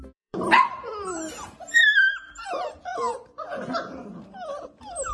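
Several golden retriever puppies yipping, whining and howling together: many short overlapping high calls, most sliding down in pitch, with one longer held call about two seconds in.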